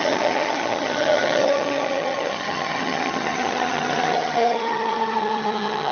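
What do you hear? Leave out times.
DB Class 425 electric multiple unit running past and slowing for the station. Its traction motors whine in several tones that fall steadily in pitch as it brakes, over rail and running noise.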